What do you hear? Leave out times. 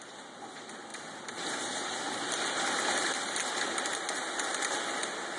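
Heavy hail hitting window glass: a dense, rapid clatter of countless small impacts over a steady rush.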